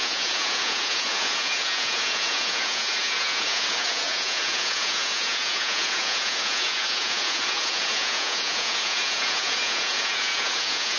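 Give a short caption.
Automatic packaging machinery running on a factory floor.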